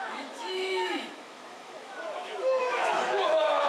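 Voices shouting on a football pitch: one long drawn-out call about a second in, then a louder stretch of several voices shouting at once near the end as the attack reaches the goal.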